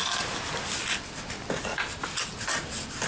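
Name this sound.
masonry tools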